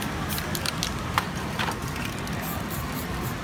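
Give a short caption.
Aerosol spray paint cans sprayed in a run of short hissing bursts onto poster board.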